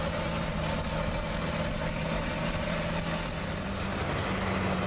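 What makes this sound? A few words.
articulated hauler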